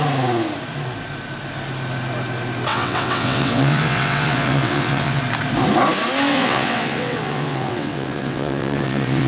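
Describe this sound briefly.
Several cars' engines revved from behind at the exhaust, one short clip after another. Each engine idles between quick blips, its pitch rising and falling with every rev, and the sound changes abruptly a few times as one car gives way to the next.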